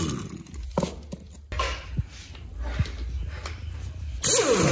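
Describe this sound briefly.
Pneumatic impact wrench run in short bursts on engine bolts.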